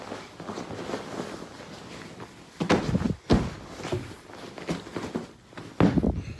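Bed linen and pillows being handled close by: soft rustling of the bedding, with three loud thumps, about three seconds in, half a second later, and again about six seconds in.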